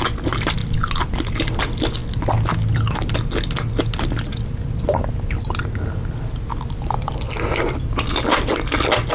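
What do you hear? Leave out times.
Mukbang eating sounds: chewing octopus tentacles and enoki mushrooms in spicy sauce, a dense run of wet, squishy mouth clicks.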